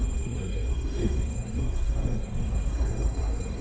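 A micro:bit's speaker sounding a steady, thin buzzing 800 Hz tone from a tilt 'stabilizer' program. With no middle dead zone in the code, it keeps sounding even when the board is held level.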